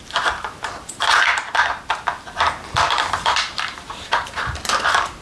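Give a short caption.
Hard plastic bone-shaped pieces of a Nina Ottosson dog puzzle toy clicking and clattering in their plastic tray as a rough collie noses and lifts them out to get at hidden treats.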